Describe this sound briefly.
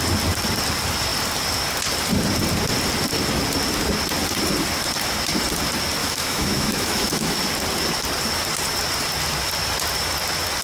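Ambience of a crackling campfire with scattered sharp pops, a steady high chorus of crickets, and rain falling.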